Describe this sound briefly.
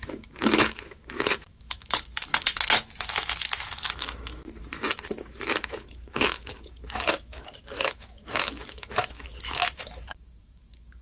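Close-miked eating of macarons: biting into the crisp shells and chewing the soft, filled centres. The first part is a steady, dense run of chewing.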